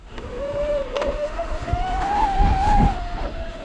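A steady motor-like whine that climbs in pitch to a peak about two and a half seconds in and then falls back, over the low rumble of a mountain bike rolling on a dirt trail.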